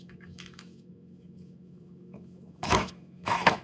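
Hands handling and setting small toy-car parts down on a tabletop: a few faint clicks, then two louder knocks about half a second apart, roughly three seconds in.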